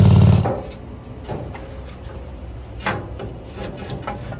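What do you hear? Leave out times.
Garden tractor engine running steadily at a constant speed.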